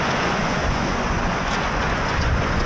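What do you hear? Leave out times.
Surf breaking and washing up a cobble beach, coming in slow swelling surges, with heavy wind rumble on the microphone.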